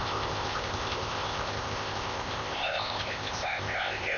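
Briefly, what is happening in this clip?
A Farmall tractor's four-cylinder engine is hand-cranked from cold: a few short clanks and turns of the crank.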